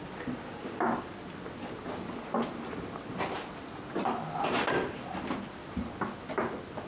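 Sharp, irregular knocks of wooden chess pieces being set down on boards and chess clock buttons being pressed, about eight or nine in all, the loudest about four and a half seconds in.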